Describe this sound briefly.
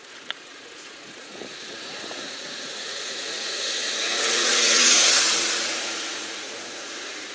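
Street traffic.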